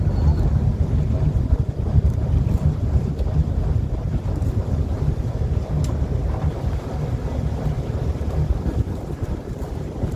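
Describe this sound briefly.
Wind buffeting the microphone over the steady low rumble of a small fishing boat's engine.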